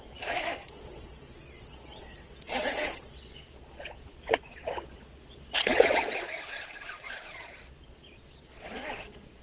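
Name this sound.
fishing reel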